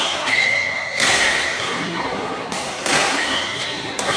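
Badminton rackets striking the shuttlecock in a rally: about four sharp hits, one every second or so, ringing in a large hall. Shoes squeak briefly on the court mat between the shots.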